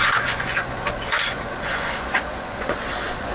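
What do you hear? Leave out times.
Small hard parts clicking and rattling as they are picked through by hand.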